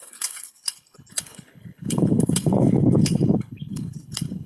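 Sharp, irregular clicks and crackles of dry custard apple branches being handled, with a louder low rushing noise for about a second and a half in the middle.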